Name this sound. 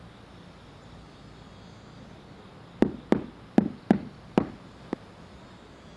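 hammer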